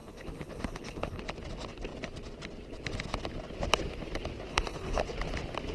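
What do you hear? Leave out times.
Footsteps on a rocky dirt trail: an uneven run of crunches and sharp clicks of stones underfoot.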